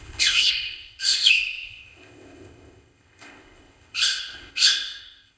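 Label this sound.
bird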